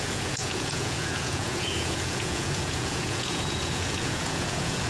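Semolina snack dough deep-frying in hot oil: a steady bubbling sizzle with scattered small pops, one sharper pop about half a second in.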